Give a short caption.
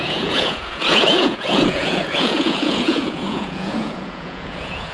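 Corally Asuga 6S brushless electric RC buggy on paddle tyres running through sand, its motor whining up and down in pitch with the throttle.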